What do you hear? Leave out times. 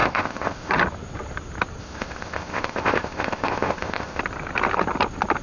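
Plastic packaging being handled, crinkling and rustling with irregular sharp crackles.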